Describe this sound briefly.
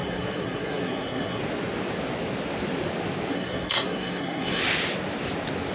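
Steady rushing background noise.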